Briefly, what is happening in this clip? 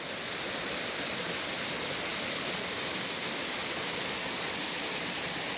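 Mountain stream cascading over rocks into a pool.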